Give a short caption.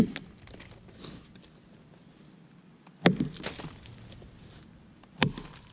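Double-bit axe chopping into a very dead, dry oak log.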